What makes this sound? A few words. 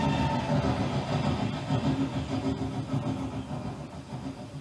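train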